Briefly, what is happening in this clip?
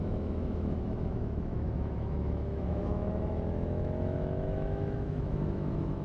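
Yamaha R1M's crossplane inline-four engine under way, its pitch climbing and resetting several times as it pulls through the gears, over steady wind rush.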